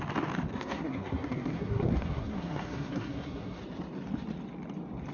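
Skateboard wheels rolling over pavement, a steady rolling rumble with one heavier knock about two seconds in.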